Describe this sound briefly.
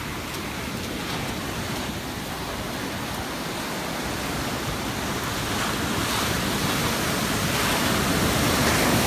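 Ocean surf breaking and washing up a sandy beach in a steady rush that swells and eases.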